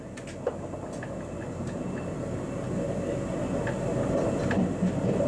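RBDe 560 "Domino" electric multiple unit running along a station platform, heard from the driver's cab: a steady rail rumble with scattered wheel clicks. A sharp knock comes right at the start, and a steady hum grows louder toward the end.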